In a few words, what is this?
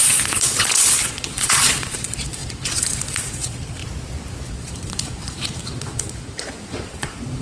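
slime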